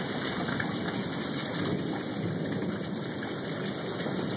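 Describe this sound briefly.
Heavy rain falling steadily in a thunderstorm.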